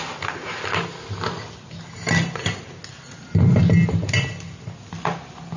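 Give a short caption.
Clicks, knocks and rubbing from cable connectors and a CCTV camera's housing being handled on a workbench as power and video leads are plugged in: a series of separate sharp clicks, with two stretches of denser handling noise.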